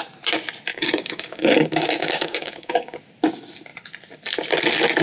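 Crinkling and rustling of plastic candy packaging as cotton candy is pulled out by hand, in irregular crackly bursts that get louder and denser near the end.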